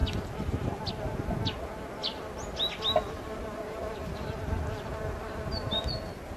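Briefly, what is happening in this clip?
Bees buzzing in flight.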